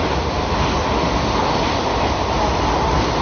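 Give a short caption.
Hanshin Railway electric train running, a steady low rumble of wheels on the rails heard from inside the car.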